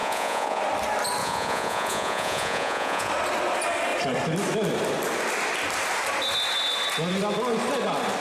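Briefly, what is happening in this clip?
Volleyball match in a large echoing sports hall: voices shouting and calling, sharp ball strikes, and several short high whistle tones from the referee.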